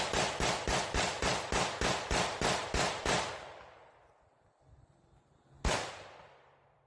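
A pistol fires a rapid string of about a dozen shots, roughly four a second, each crack trailing off in an echo. After a pause of about two seconds it fires one more single shot.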